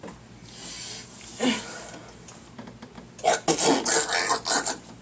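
A person's breathy exhale, then, about three and a half seconds in, a rapid run of rough, breathy vocal bursts with a hand over the mouth, ending in one sharp burst.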